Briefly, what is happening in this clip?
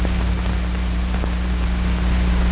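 Steady hiss and low hum of an old film soundtrack, with a few faint clicks.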